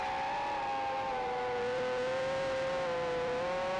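Micro quadcopter's electric motors and propellers whining steadily in flight, the pitch wavering slightly up and down as the throttle changes.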